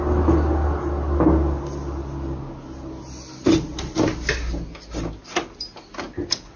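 Plastic knocks and clicks from a Canon Pixma G3411 printer's cartridge carriage and housing being handled. A steady low hum with a knock runs at first; about three and a half seconds in comes a sharp knock, then a run of lighter, irregular clicks.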